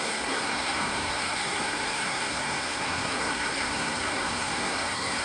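Steady mechanical whir and hiss with a low hum from a servo-hydraulic bogie rotation test rig, running as it turns a train bogie under the car body.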